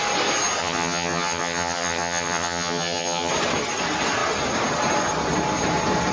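Helicopter engine and rotor running on the ground, heard inside the cabin: a steady rush of noise with a thin high whine.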